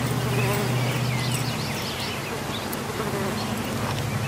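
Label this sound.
buzz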